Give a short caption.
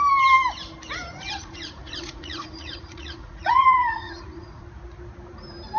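Rhodesian Ridgeback whining and yelping at a squirrel up a tree, in about five bouts of short high cries that rise and fall in pitch, the excited 'talking' of a dog kept from its quarry. A faint steady hum lies underneath.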